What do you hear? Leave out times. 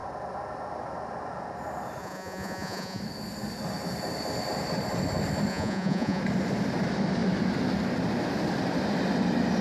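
Colas Rail Class 37 diesel-electric locomotives with English Electric V12 engines running through with a test train. The engine note comes in as the train approaches.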